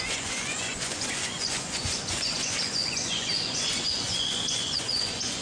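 Birds chirping and whistling in a wild bush chorus: many short, high notes that step up and down in pitch, a few lower sliding calls, and a steady insect hiss underneath.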